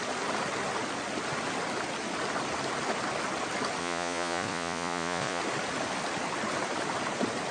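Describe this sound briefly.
Shallow freshwater creek flowing and rippling over rocks, a steady rushing and gurgling of water.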